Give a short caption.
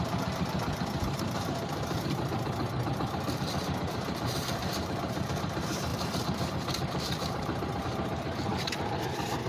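A small fishing boat's engine runs at a steady, unchanging speed, heard from on board as the boat moves along.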